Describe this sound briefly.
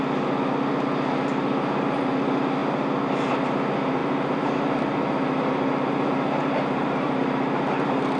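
Steady running noise inside a moving diesel passenger train: an even engine hum under the rush of wheels on the rails.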